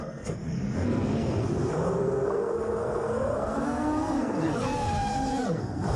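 FPV racing quadcopter's electric motors and propellers whining, the pitch following the throttle: climbing slowly, then dropping sharply and rising again near the end, over a low rush of wind noise.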